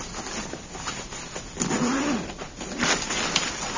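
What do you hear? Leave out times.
Zipper of a goose-down mummy sleeping bag being worked by hand in several short pulls, with the nylon shell fabric rustling.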